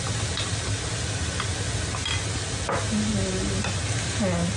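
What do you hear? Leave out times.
Wooden spatula scraping chili paste from a small glass bowl with sharp clicks and knocks.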